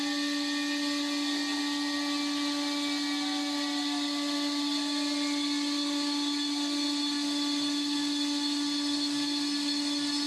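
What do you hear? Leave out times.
CNC router spindle running with a steady whine while its bit cuts a groove into MDF. Fainter tones rise and fall underneath.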